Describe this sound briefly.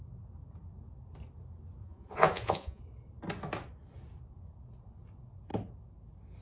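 Handling knocks of a plastic oil drain pan and hand tools under a dirt bike during an oil change.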